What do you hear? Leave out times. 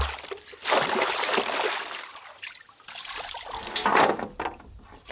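Water sloshing and splashing in a basin as hands wash drumstick pods, in irregular rushes.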